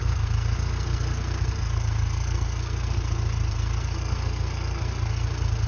Sound effects > Vehicles
Fiat 600 MOTOR BACK
Back POV of a engine from a Fiat 600 Recorded with: Sound Devices Mix-Pre 6-II, Sennheiser MKH 416.
automobile, car, engine, motor, vehicle